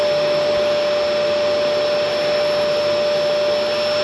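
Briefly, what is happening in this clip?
Canister vacuum cleaner running steadily: a constant whine over the rush of suction air.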